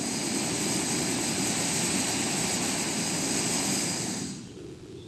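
Fire Maple Blade 2 titanium remote-canister gas stove's burner hissing as the valve is opened up to a big flame. It dies down about four seconds in as the valve is turned back down low, to a simmer.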